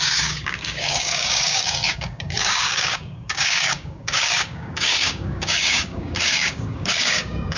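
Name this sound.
scraper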